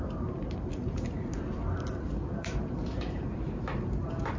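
Hands handling a nylon webbing dog harness: faint rustling and scattered light clicks from its metal ring and hardware, with one sharper click a little past halfway, over a low steady hum.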